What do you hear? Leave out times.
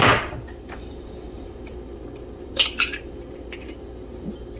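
An egg knocked against the rim of a ceramic bowl and its shell broken open by hand: a few sharp clinks and taps.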